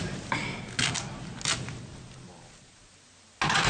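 Scattered sharp clicks and knocks over a low room hiss, with a tight cluster of louder ones near the end.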